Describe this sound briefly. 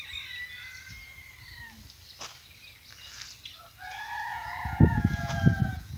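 A rooster crowing: a faint call early on.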